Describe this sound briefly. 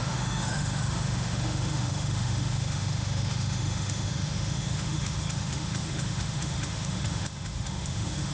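Steady low rumble of an idling engine.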